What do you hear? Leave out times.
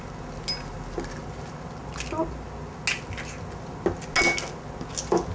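A spoon stirring thick blini batter in a stainless steel mixing bowl.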